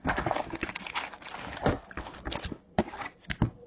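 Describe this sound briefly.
Hockey card pack wrappers being torn open and crinkled, with irregular sharp clicks and taps as the packs and cards are handled.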